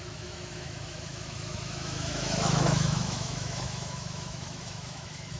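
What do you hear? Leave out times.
A motor vehicle passing by.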